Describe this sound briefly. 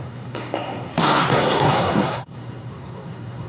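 Volleyballs being hit and bouncing on a hard court floor, ringing in a large echoing hall.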